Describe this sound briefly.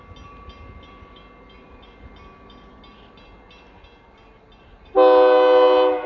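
Air horn of Escanaba & Lake Superior Railroad locomotive 502, an EMD SD40, sounding the grade-crossing signal as it approaches: two long blasts, a short one.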